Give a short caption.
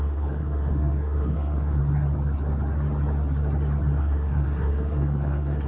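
Tour boat's motor running steadily as it cruises along the river, a constant low hum with water noise over it.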